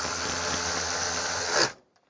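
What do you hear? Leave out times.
DeWalt 3/8-inch-drive cordless electric ratchet running in three short bursts with pauses between, driving a snow bar clamp's locking-head bolt down tight until the tool torques out.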